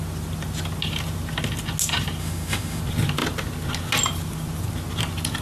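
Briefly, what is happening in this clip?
Irregular small clicks and taps as fingers and a thin pry tool work at a laptop's DC power jack and the plastic case around it, wiggling the jack loose.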